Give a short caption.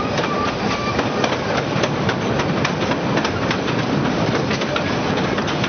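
Narrow-gauge train running through the forest, wheels clattering and rumbling on the rails.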